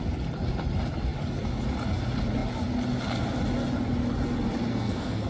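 Yamaha outboard motor on a center-console boat running at speed, a steady low drone mixed with the rushing splash of the hull through waves.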